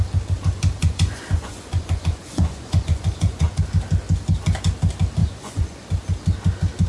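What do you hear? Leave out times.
Ink dauber being pounced rapidly onto paper on a tabletop, working pink ink through a doily die-cut.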